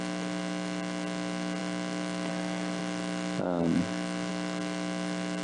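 Steady electrical hum with many evenly spaced overtones, strongest low down. A brief vocal sound cuts through it about three and a half seconds in.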